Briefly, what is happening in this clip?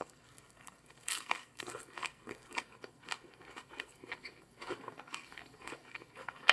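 Close-miked eating sounds: bites and chewing of a fried fish taco and carne asada fries, with frequent short, irregular crunches and wet clicks.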